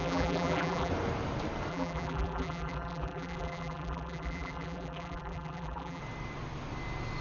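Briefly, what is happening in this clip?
Exhaust note of a Subaru Legacy B4 2.0i's naturally aspirated 2.0-litre flat-four (boxer) engine, heard at the tailpipe, running steadily with a low rumble.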